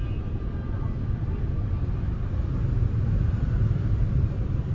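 Busy street traffic: motorbike and car engines running past in a steady low rumble that swells a little about three seconds in.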